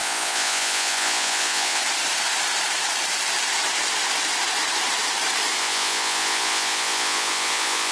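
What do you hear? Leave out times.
Waterfalls rushing steadily.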